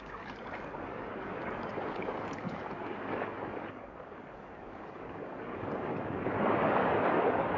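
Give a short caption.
Waves washing onto a sandy shore.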